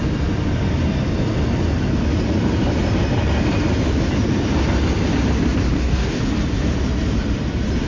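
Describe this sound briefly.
Double-stack intermodal well cars of a freight container train rolling steadily past close by, their steel wheels running on the rail.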